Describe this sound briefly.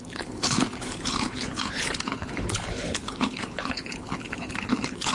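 Close-miked eating sounds from sauce-covered fried chicken: irregular wet smacks and sticky squelches as a piece is pressed and turned in thick chili sauce, mixed with chewing and lip smacking.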